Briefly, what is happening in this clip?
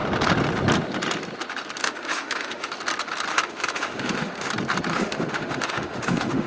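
Footsteps crunching on gravel and ballast with rustling handling noise from a carried camera: a dense patter of small irregular clicks.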